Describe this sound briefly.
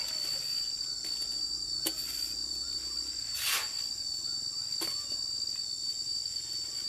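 Steady high-pitched insect drone throughout, with bricklaying noises over it: sharp taps of a hammer and trowel setting hollow clay bricks into cement mortar, scattered irregularly.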